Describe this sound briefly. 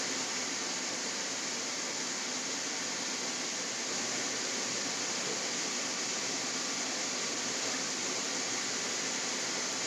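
A cutting board and spatula clacking and scraping against a nonstick frying pan as kale is tipped in.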